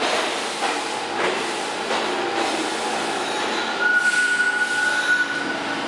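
R46 subway train slowing to a stop at an underground platform, its wheels and cars rumbling. About four seconds in, a steady high squeal from the braking train lasts about a second and a half as the train stops.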